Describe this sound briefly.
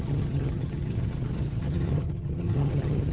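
Chevrolet LS3 6.2-litre V8 running on its first start, through stainless steel headers and a temporarily connected silencer box.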